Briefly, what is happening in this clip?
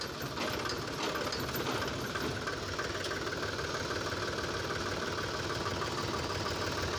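Force Sanman 5000 tractor's diesel engine running steadily, with the tractor stuck in soft soil under a heavily loaded tipping trolley.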